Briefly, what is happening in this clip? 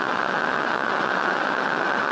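Steady rush of water from the mountain river and waterfall in the gorge.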